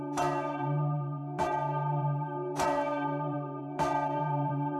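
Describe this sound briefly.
Large church bell Maria swung by hand with a rope.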